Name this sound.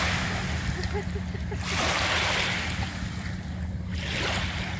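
waves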